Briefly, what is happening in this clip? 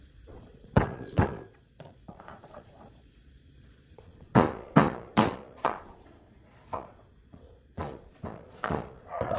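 Kitchen knife chopping onion on a wooden cutting board.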